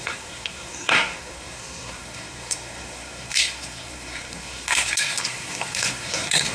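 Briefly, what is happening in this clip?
Eggs being tapped and cracked on the rim of a steel mixing bowl: scattered sharp taps and shell cracks, a few of them loud.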